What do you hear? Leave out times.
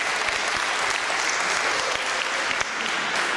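A crowd applauding: many hands clapping steadily.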